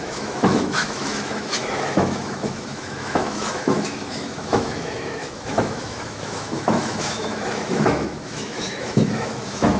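Footsteps on steel grating steps, a clanking step about every second and a bit, at walking pace.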